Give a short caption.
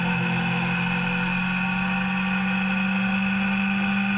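Suzuki Bandit 600's inline-four engine running steadily under way, an A2-restricted 34 hp bike, heard from an onboard camera.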